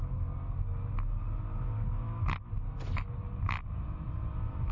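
Nissan GT-R R35's twin-turbo 3.8-litre V6, tuned to 630 hp, pulling hard under full-throttle acceleration, heard inside the cabin. The engine note rises in pitch early on, and a few short sharp cracks come about two and a half to three and a half seconds in.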